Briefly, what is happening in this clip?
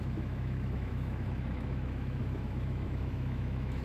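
Small motorboat's engine running at a steady cruising speed, a low even drone with water washing past the hull.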